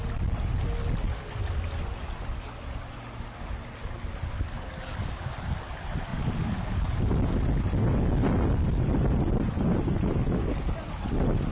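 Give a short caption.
Wind buffeting the camera microphone.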